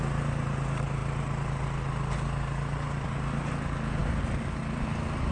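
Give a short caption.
Troy-Bilt Storm 2410 two-stage snowblower running steadily under load, its Powermore single-cylinder engine humming at a constant pitch while the auger and impeller chew through and throw snow.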